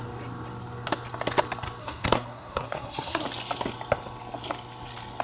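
Steady electric motor hum from a sashimi slicing machine, with scattered clicks, taps and knocks of a styrofoam takeaway tray being handled; a loud knock comes right at the start.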